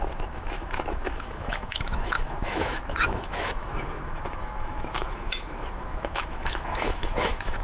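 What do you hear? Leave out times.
Close-miked eating: chewing and mouth sounds of rice and braised meat being eaten, with many short sharp clicks, some from chopsticks against a glazed ceramic rice bowl.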